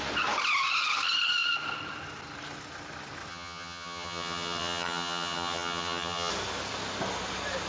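Car tyres squealing under hard braking: a high screech lasting about a second and a half near the start. A steady low vehicle engine running follows from about halfway through.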